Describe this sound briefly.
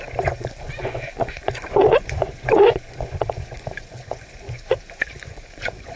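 Muffled underwater sound picked up through an action camera's waterproof housing.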